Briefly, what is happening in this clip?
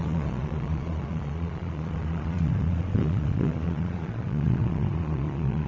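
Steady low outdoor rumble.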